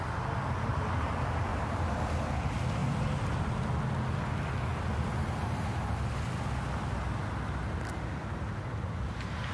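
Cars driving slowly past on a snowy, icy road: steady tyre and engine noise with a low rumble, and a few faint sharp ticks.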